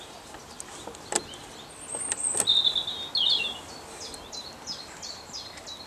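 A bird chirping in the background: a run of short, high, mostly falling notes from about two and a half seconds in. A couple of sharp little metal clicks come just before, as the circlip is prised off the turntable's idler spindle.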